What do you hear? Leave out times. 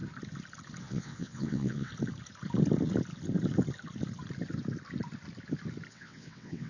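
Iron-rich spring water pouring from a rusty pipe into a shallow basin, splashing and gurgling in uneven surges.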